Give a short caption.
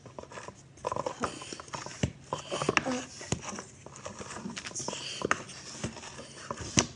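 Hard plastic parts of a squishy-maker toy being handled and fitted together: irregular light clicks and knocks of plastic on plastic, with some handling noise between them.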